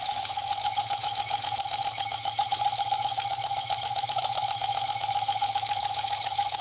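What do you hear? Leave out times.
Homemade DIY electric motor running steadily, its coil-wound rotor spinning fast on its shaft with a continuous buzz made of very rapid ticking over a steady mid-pitched tone.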